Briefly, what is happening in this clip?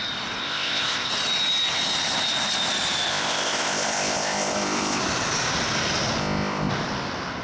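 Jet airliner passing by.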